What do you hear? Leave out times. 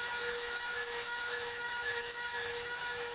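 CNC router spindle with its cutter milling a slot in 5 mm aluminium plate.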